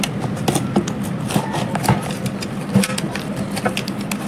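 Box cutter blade scraping and slitting through the packing tape and plastic wrap of a tightly packed parcel, a quick irregular run of small clicks and scratches.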